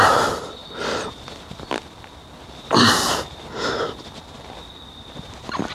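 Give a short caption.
A man breathing hard through a dumbbell bench press.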